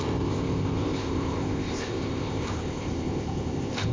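A steady low hum, with a few soft taps as raw fish pieces are dropped by hand into a pot of fried masala. A sharper knock, the frying pan against the pot, comes near the end.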